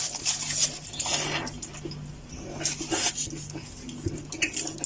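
Soft chewing of a mouthful of kebab roll with fresh lettuce: a few quiet crunches and mouth clicks.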